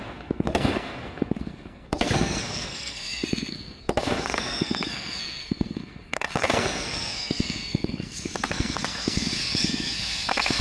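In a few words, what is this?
firework cake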